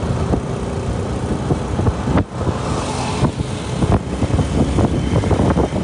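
A road vehicle running on the move, a loud, rough, uneven rumble.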